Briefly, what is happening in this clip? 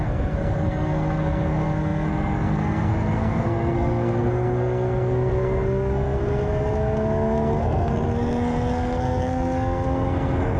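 Sport bike engine heard onboard, revving hard under acceleration with its pitch climbing.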